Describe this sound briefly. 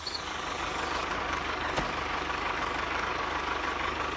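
Steady engine running sound of a miniature tractor pushing a roller, even and unchanging throughout.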